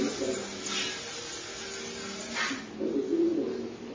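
Puppies growling in play while they wrestle, in two short bouts, one at the start and one about two and a half seconds in, with a few brief scuffs between.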